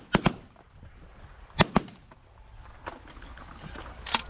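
Several shotguns firing in a volley: three shots in quick succession at the start, two more just under two seconds in, and a single shot near the end.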